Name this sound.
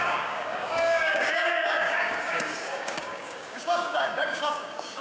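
fight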